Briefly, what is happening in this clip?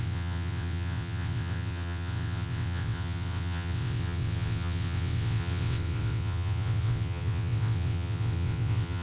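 Honda CB550K's air-cooled inline-four engine idling steadily through its four separate chrome mufflers.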